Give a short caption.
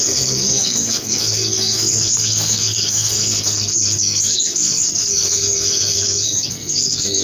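A dense chorus of high chirping from many birds and insects, with fainter, lower repeated calls underneath.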